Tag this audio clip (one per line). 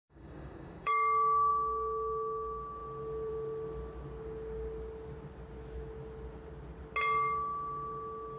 bell
Gong